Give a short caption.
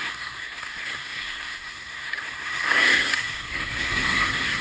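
Snowboard sliding and scraping over the snow in a steady hiss that swells and fades with each turn.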